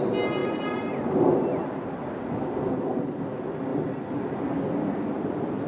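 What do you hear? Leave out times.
Subway train horn: two short blasts.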